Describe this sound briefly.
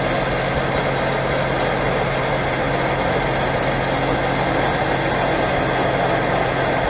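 JCB Fastrac 3230's Cummins diesel engine running steadily in the field.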